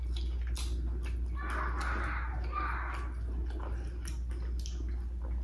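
A person chewing food softly, with a few small clicks about a half and two and a half seconds in.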